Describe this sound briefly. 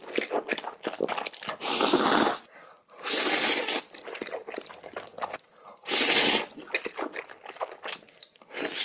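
Close-miked eating of Chapagetti black bean noodles with kimchi.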